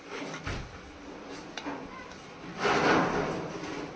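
Golgappa puris frying in hot oil: light clicks of a utensil, then a loud burst of sizzling about two and a half seconds in that fades over about a second.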